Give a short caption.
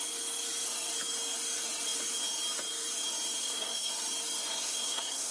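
HoLIFE cordless handheld vacuum cleaner running with its rubber wet nozzle on a soaked car carpet, sucking up water: a steady high motor whine over rushing air.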